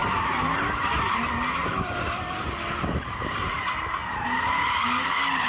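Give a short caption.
Car drifting.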